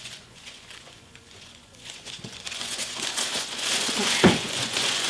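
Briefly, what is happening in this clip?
Tissue packing paper crinkling and rustling as it is handled, in irregular bouts.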